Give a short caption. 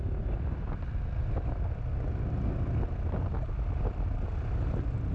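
Peugeot Métropolis three-wheeled scooter's engine running at town speed under heavy, steady wind rumble on the action camera's microphone.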